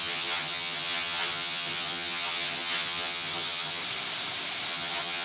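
Cube steak frying in oil in a fryer: a steady sizzling hiss, with a brief crinkle of a plastic bag being handled near the end.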